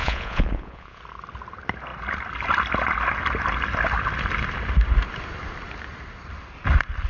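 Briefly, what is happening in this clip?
Surf washing up the sand over a camera sitting at the water's edge, with the hiss of foam.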